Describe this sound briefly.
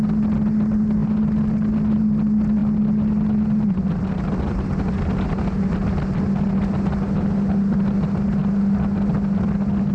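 Motorcycle engine running steadily at highway cruising speed, with wind rushing over the microphone.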